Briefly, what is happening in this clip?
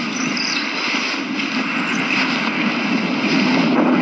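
Wind buffeting the microphone of a paraglider pilot's action camera in flight, a steady rough rushing that rises and falls in strength during a low, fast downwind landing approach.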